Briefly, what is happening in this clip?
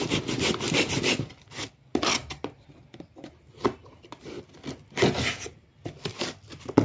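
Clear packing tape on a cardboard box being cut and scraped at with a small tool, and the cardboard pulled open: irregular scraping, rubbing and ripping.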